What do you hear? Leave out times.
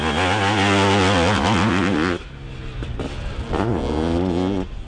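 Sidecarcross outfit's motocross engine revving hard, its pitch repeatedly climbing and falling through throttle changes and gear shifts. The sound drops away sharply several times between passes.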